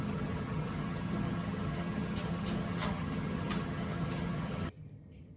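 Steady hum of a running kitchen appliance or fan, with a few light clicks about two and a half seconds in. The hum cuts off sharply about four and a half seconds in, leaving quiet room tone.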